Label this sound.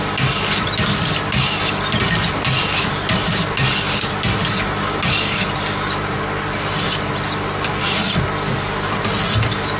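knife sharpener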